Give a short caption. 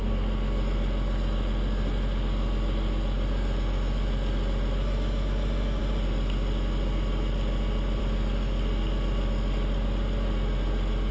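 Heavy truck engine running steadily.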